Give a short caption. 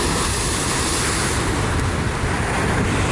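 Heavy surf crashing on a lava-rock shore: a continuous low rumble and wash of breaking white water.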